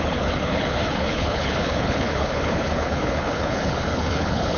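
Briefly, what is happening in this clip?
The Arkansas River rushing over a rocky riffle and around boulders: a steady, even rush of shallow fast water.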